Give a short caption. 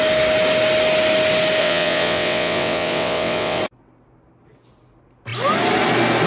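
Shark HZ600C Ultralight Pet Pro corded stick vacuum running, a steady motor rush with a high whine.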